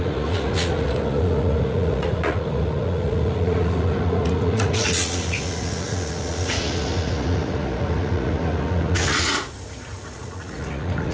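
An M7 railcar's stainless-steel toilet flushing. Rinse water runs into the bowl over a steady mechanical hum, and a loud rush just before nine and a half seconds in ends the flush as the bowl drains.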